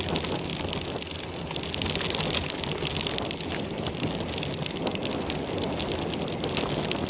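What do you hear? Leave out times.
Mountain bike tyres rolling over a loose gravel and dirt trail, with a constant rush of wind on the camera microphone and frequent small rattles and knocks from the bike as it picks up speed downhill.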